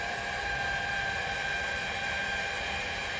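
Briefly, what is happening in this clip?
Electric cutting-deck height actuator on a remote-control tracked lawn mower, running steadily with a thin whine of constant pitch over a hiss as the deck is lowered by remote.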